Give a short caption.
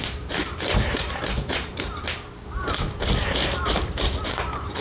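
Kitchen knife blade scraping the scales off a sea bream on a wooden cutting board.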